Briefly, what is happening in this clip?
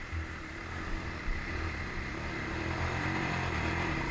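Sport ATV (quad bike) engine approaching under throttle, the revs rising and falling as it climbs, and growing steadily louder as it nears.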